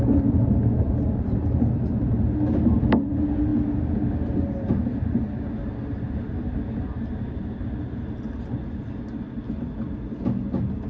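Shonan Monorail 5600-series suspended, rubber-tyred monorail car running into a station and slowing to a stop, with a low rumble and hum from its running gear that fade as it slows. One sharp click about three seconds in.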